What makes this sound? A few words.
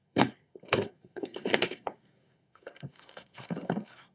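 bag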